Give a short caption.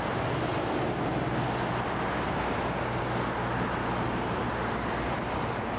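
Boeing 777-300ER's twin GE90-115B turbofan engines at takeoff power: a steady jet roar.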